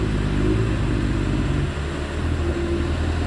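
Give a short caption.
Diesel engine running under load as a loaded six-wheel dump truck pulls away with a full bed of earth.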